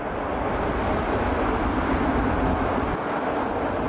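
Twin-engine jet airliner's engines running at high power in reverse thrust as it slows on the runway after touchdown: a steady, loud rush that swells a little about a second in.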